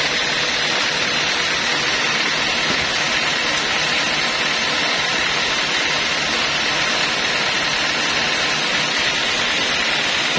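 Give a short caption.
Homemade band sawmill running steadily without cutting, its blade and drive making an even hiss with a faint steady hum while a mahogany log is set on the carriage.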